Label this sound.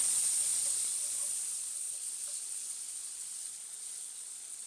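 frying food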